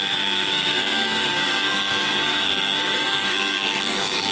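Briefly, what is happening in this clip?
Wahl electric hair clipper running with a steady buzz while it cuts hair short at the nape over a comb.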